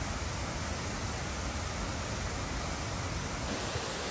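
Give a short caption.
Steady rushing of a large waterfall, Chatterbox Falls in full flow, its tone shifting abruptly a few times.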